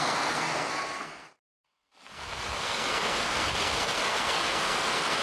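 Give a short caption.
Steady rush of a tall waterfall pouring into its plunge pool.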